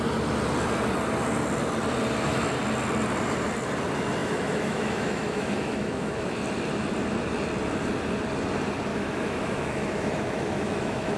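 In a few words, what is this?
jet airliner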